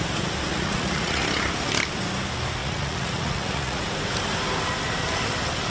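Steady rush of fast-flowing floodwater, with a churning low rumble.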